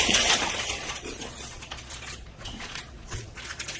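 Crumpled brown kraft packing paper rustling and crinkling as it is handled. It is loudest in the first second, then fades to soft, scattered crackles.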